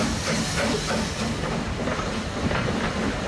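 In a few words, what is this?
steam train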